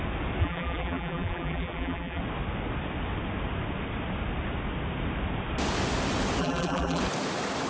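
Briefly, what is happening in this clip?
Steady loud rushing of whitewater rapids on a fast mountain river.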